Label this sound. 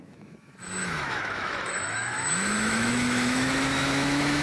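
model airplane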